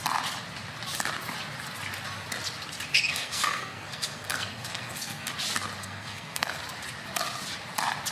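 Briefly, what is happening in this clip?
Pickleball rally.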